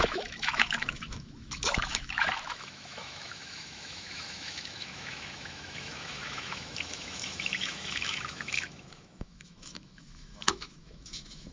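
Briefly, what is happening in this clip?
Water splashing and sloshing in several irregular bursts.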